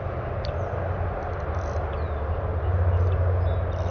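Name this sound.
engine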